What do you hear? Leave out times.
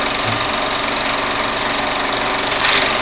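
A small machine running with a steady whirr and hum, broken by a few sharp clicks.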